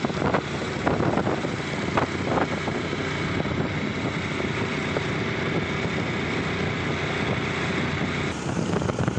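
Wind rushing over the microphone of a small motorcycle being ridden along a road, with the bike's engine running underneath.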